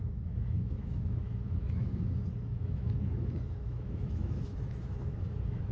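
Steady low rumble of an Amtrak Cascades passenger train running at speed, heard from inside a coach, with a faint steady hum and a few light clicks from the wheels on the track.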